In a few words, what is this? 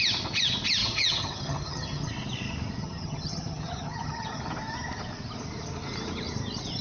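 koel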